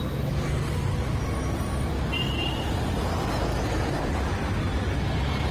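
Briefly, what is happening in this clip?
Road traffic: a steady rumble of passing vehicle engines, with a few short horn toots.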